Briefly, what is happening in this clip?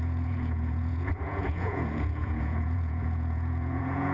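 Sea-Doo GTX jet ski engine running under way at cruising speed.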